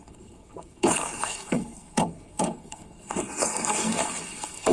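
A hooked curimbatá thrashing at the surface beside the boat, irregular splashes starting about a second in as the landing net goes under it, with one sharp knock near the end.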